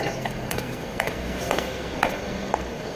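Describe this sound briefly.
A woman's footsteps on paved sidewalk tiles.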